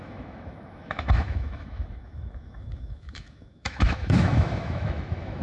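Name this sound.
fireworks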